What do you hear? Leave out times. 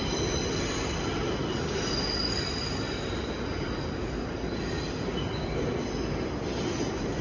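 An R62A subway train pulling out of the station, its wheels rumbling on the rails with high-pitched wheel squeal. The sound fades gradually as the last cars leave.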